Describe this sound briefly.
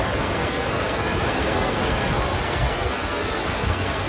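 Sea surf washing on a beach as a steady rushing noise, with wind gusts buffeting the microphone.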